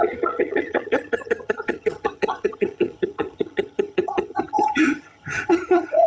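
A woman laughing hard in a long run of quick, evenly spaced ha-ha pulses. It breaks off about four and a half seconds in, then a few shorter laughs follow near the end.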